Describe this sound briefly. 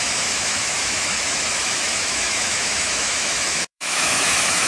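Steady rush of water from a small forest waterfall falling into a rock pool.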